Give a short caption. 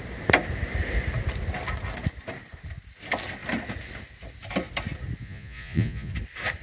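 The old perished rubber seal strip being pulled from the edge of a steel tractor bonnet: scattered soft clicks, rustles and light metal taps.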